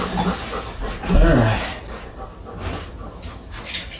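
A Golden Retriever gives one short vocal sound, falling in pitch, about one and a half seconds in. Before it, a towel rubs softly over the dog's damp coat.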